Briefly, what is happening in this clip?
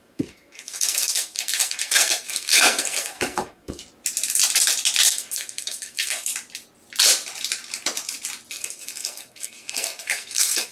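Foil wrappers of Upper Deck hockey card packs crinkling and tearing as packs are ripped open by hand, with the cards inside being handled, in a run of short rustling bursts.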